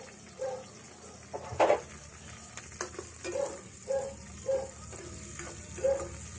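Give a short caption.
Diced white onion and garlic sizzling in hot oil in a metal pot, with a spatula stirring and scraping against the pot in repeated short strokes.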